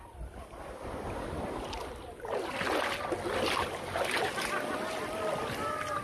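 Sea water sloshing and splashing close to the microphone. It starts about two and a half seconds in after a quiet opening, with a faint wavering hum underneath.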